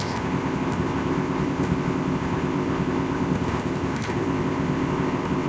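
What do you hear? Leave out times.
Cabin noise of a Boeing 737-800 taxiing with its CFM56 engines at idle.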